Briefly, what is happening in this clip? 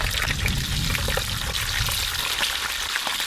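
Fish frying in hot oil: a steady sizzle with fine crackles.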